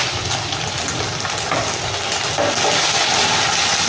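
Soya chunks in chilli sauce sizzling in a nonstick wok as they are stirred with a spatula, with a few light clicks of the spatula against the pan. A little water has just gone into the hot pan, and the sizzle grows louder about two-thirds of the way through.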